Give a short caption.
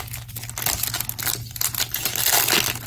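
Foil Magic: The Gathering booster pack wrapper crinkling in the hands as it is torn open: a continuous run of crackles.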